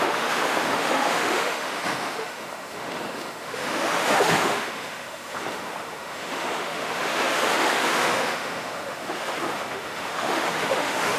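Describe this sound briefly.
Ocean surf breaking on a sandy beach.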